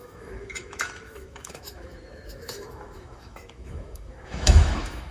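Light metallic clicks and taps of a hex key turning a threaded block-off plug into the oil pressure sending unit port of a Honda D16 engine block, with a loud dull thump near the end.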